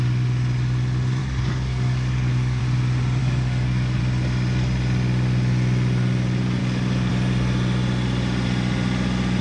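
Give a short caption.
Kubota BX1850 compact tractor's small three-cylinder diesel engine running steadily at a constant speed.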